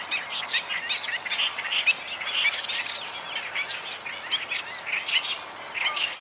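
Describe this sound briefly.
A dense chorus of many small birds chirping and calling at once: overlapping short, high, quickly changing notes with no pause.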